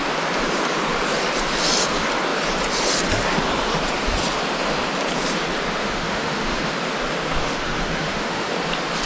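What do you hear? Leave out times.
Steady hiss of a small mountain creek's water running.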